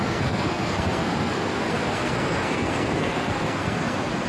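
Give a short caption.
Small sea waves breaking and washing up onto a sandy beach: a steady rush of surf that swells and eases, with wind buffeting the microphone.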